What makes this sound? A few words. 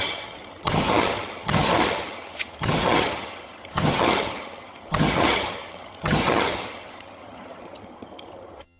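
pistol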